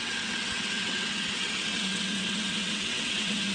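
RBWOOD RB 50A-5 automatic edge banding machine running with no panel in it: a steady motor whir with a constant low hum and a hiss over it.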